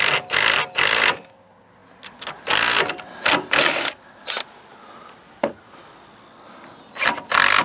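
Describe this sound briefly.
Power drill boring a hole through PVC pipe, run in many short trigger bursts with brief pauses between, the motor whining up and back down in places.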